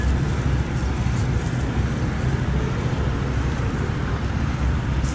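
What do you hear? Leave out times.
Steady low outdoor rumble, with a few faint short clicks.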